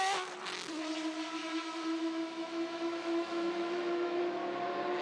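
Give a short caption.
Judd GV4 V10 racing engine of a 2001 Dallara SP1 prototype at high revs. The note sags gently.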